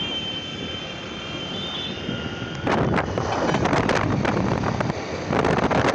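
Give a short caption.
Wind buffeting a phone microphone, with road and engine noise, while riding along a road in a moving vehicle.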